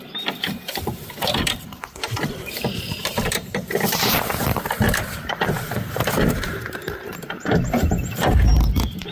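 A car bumper jack being let down under a rusted car body, giving irregular metal clicks and clanks as the car settles onto a log skid, with a heavy thump about eight and a half seconds in.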